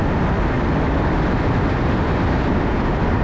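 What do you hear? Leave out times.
Car driving: steady road and tyre noise with engine hum.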